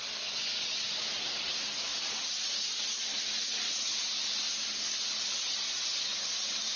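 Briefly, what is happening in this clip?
Self-service car wash high-pressure spray wand.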